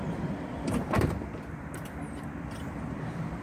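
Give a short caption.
Ford Transit camper van's sliding side door being pulled shut by hand.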